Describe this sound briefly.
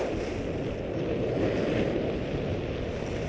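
Wind rushing over the microphone of a camera carried by a downhill skier. The skis hiss and scrape on packed, groomed snow, and the sound swells and fades with each turn.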